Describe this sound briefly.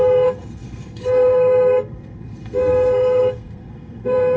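Car's cabin warning chime beeping repeatedly.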